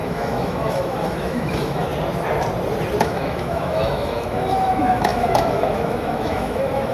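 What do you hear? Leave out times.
Scattered sharp clacks of blitz chess play, with pieces set down on boards and the buttons of mechanical chess clocks pressed, about eight in all at irregular intervals. Under them runs a low murmur of voices.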